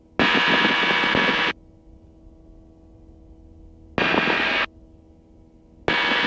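Three bursts of radio static that switch on and off abruptly, the first over a second long and the next two about half a second, as transmissions open and close on the ultralight's aviation radio. Between them, a faint steady engine hum.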